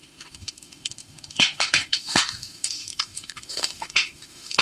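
Irregular sharp crackles and snaps from dry bamboo and leaf litter, several close together a little after one and a half seconds in, and a couple more near the end.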